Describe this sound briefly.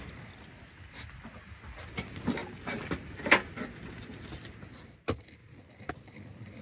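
Scattered clinks, clicks and scrapes of hands and a spoon working in clay bowls of marinade and spice paste.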